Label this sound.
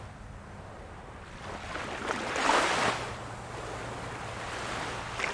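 ocean waves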